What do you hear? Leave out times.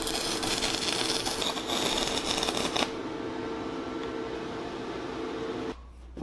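Electric arc welding on a metal bracket.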